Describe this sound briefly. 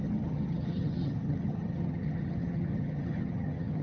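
Steady running noise inside a Shinkansen bullet train's passenger cabin: a constant low rumble and hum, with brief faint hissing swells now and then.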